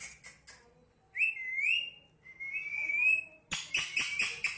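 Indian ringneck (rose-ringed) parakeet: a few clicks, then two wavering whistles, then a fast run of short clicking chirps, about five a second, near the end.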